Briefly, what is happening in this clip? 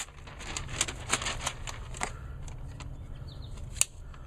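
Handling sounds of a folding knife and a sheet of notebook paper: rustling of the paper and scattered clicks and taps as a Benchmade Griptilian is picked up off a wooden tabletop.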